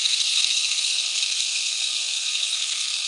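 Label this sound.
fidget spinner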